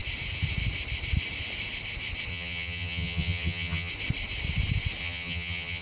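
Cicadas buzzing in chorus, a steady high buzz with a fast pulse, over faint low rumbles of wind on the microphone.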